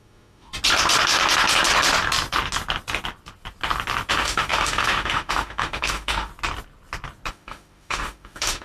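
Aerosol spray-paint can spraying: one long hiss, then a quick series of short spurts and sputters as the nozzle is pressed and released in rapid taps. A brief low thud near the end.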